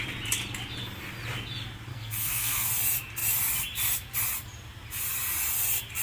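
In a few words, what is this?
spray can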